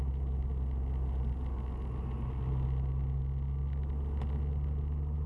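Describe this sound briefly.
Honda Civic Type R EP3's K20A 2.0-litre four-cylinder engine heard from inside the cabin under steady cruising, with tyre and road noise.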